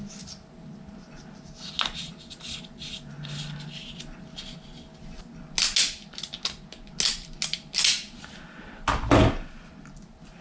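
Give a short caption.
Small clicks and rustles of hands handling copper ring terminals, plastic terminal covers and cable on a table.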